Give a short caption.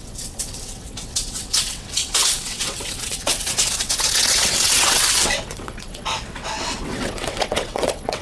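A foil trading-card pack being torn open.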